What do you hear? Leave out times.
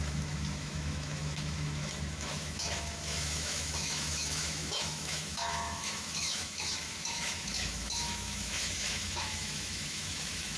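Minced chicken with onion and curry leaves sizzling in oil in a stainless-steel kadai, stirred with a metal spatula.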